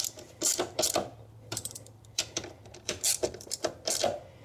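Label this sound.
ratchet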